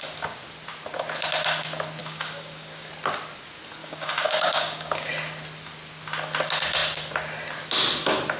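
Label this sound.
torque wrench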